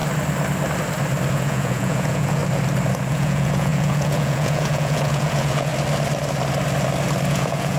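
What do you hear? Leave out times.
Supercharged Gen 3 Coyote 5.0 V8 in a 1978 Ford F350 running at low speed, a steady engine note through a Magnaflow H-pipe muffler and Vibrant resonators.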